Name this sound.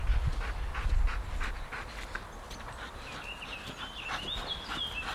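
dog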